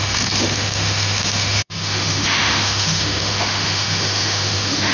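Flour-battered fig slices sizzling in hot cooking oil in a pan, with a steady hiss and fast small crackles as the pieces go in. The sound cuts out briefly about two seconds in, then the sizzle carries on.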